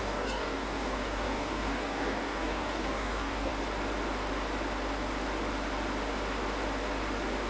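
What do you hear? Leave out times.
Loud, steady electrical hum with hiss.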